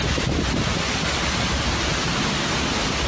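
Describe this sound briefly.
Heavy hurricane rain pouring down in a dense, steady hiss.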